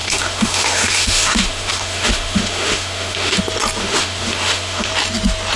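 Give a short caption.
Close-up crunching and chewing of frozen matcha shaved ice, with a metal spoon scraping and digging through the ice in a plastic tub; many sharp crunches follow one another throughout. A steady hum runs underneath.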